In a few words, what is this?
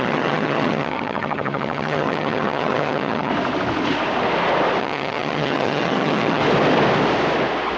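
ocean waves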